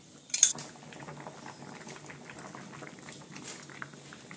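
Water with bottle gourd and tomato pieces boiling in an aluminium pot, a steady bubbling with many small pops. A sharp clink about half a second in, and a metal ladle stirring through the pot near the end.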